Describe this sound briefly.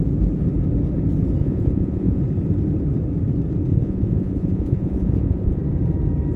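Airbus A320 cabin noise during the takeoff roll and lift-off, heard from a window seat over the wing: a steady, loud, low rumble of the engines at takeoff power.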